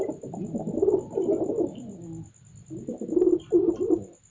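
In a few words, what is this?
pigeon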